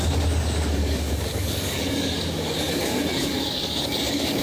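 Rocky Mountaineer passenger train passing at close range: a diesel locomotive's low engine drone is loudest at the start and fades after about a second and a half, then the passenger cars roll by with steady wheel-on-rail noise.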